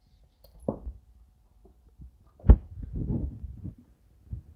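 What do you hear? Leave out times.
A cat playing with a toy on a wooden floor: scattered soft thumps and knocks with some rustling.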